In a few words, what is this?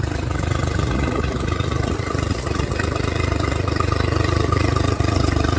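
outboard motor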